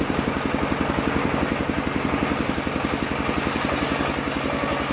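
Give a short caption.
Engine-driven circular saw (serkel) running continuously while sawing waru wood, its sound shifting in pitch and loudness as the blade works.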